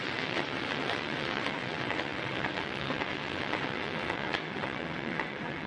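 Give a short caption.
A freight train of goods vans rolling past close by, its wheels clattering steadily over the rail joints.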